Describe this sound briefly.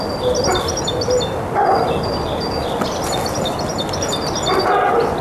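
Garden birds chirping and singing throughout, with scattered knocks and clicks of tools on the track and concrete.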